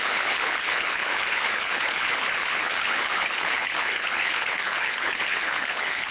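Studio audience applauding steadily, easing off a little near the end.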